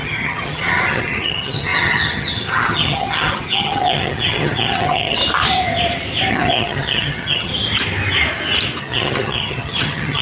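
A bird chirping in a rapid series, short falling notes at about three a second, with a few lower falling whistled notes. A sharp click sounds a little past halfway.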